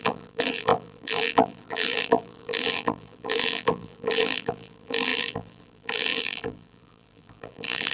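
Ratcheting box-end wrench clicking in short bursts as it is swung back and forth, about ten strokes, tightening the 11/16 nut on the lower mount of a Triumph Spitfire rear shock absorber. The strokes stop about six and a half seconds in, with one last short burst a second later.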